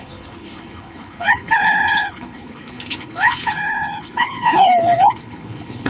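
Puppy whining: three high, drawn-out whines, each rising quickly and then holding steady. The last one bends down and back up.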